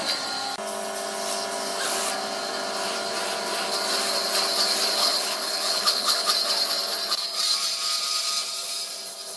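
Band saw running and ripping a slab off the side of a log, a steady motor hum under the hiss of the blade in the wood. The cutting noise eases off in the last couple of seconds.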